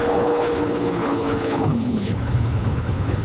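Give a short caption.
Drag-race Mustangs at the starting line, engines running and being revved up and down several times.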